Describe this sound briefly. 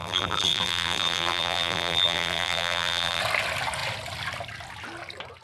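Water running from a pipe spout and splashing into an aluminium pot as raw chicken pieces are washed in it by hand.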